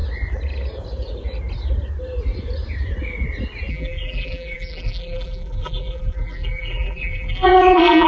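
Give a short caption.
Birds singing over a low rumble.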